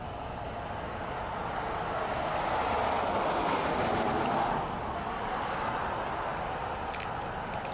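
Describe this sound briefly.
A road vehicle driving past.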